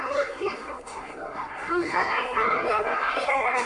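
Several children talking and calling out at once, an indistinct overlapping chatter of young voices. A single sharp tap sounds just before the end.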